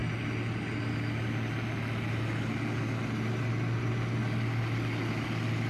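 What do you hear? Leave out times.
Massey Ferguson 1155 and International 956 XL tractors hitched in tandem, their diesel engines running hard and steady under load as they pull a tractor-pull sled.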